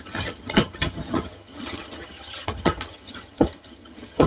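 A cardboard box being opened and handled: several sharp knocks and taps on the cardboard, with paper packaging rustling between them.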